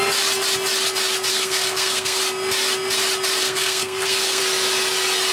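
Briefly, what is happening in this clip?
Numatic Henry vacuum cleaner running with a steady motor whine while its plastic crevice tool scrapes and rattles quickly over the dusty plastic lid and filter of a vacuum cleaner's bin.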